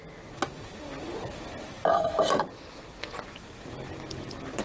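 Kitchen utensils and dishes clinking: a small click about half a second in, then a louder clink about two seconds in, with a few faint taps after.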